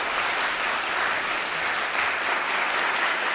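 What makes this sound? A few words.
applause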